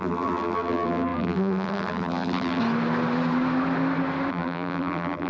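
Several GT4 race car engines running together, their notes rising slowly in pitch as the cars accelerate; about five and a half seconds in, one note falls away and another takes over.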